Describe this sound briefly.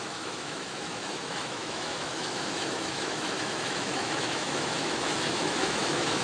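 Fast-flowing floodwater rushing past under heavy rain: a dense, steady rushing noise that starts just after a brief moment of silence and grows gradually louder.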